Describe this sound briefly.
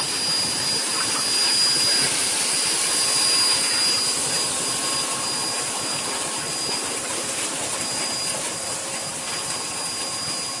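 Motorized pesticide sprayer running steadily.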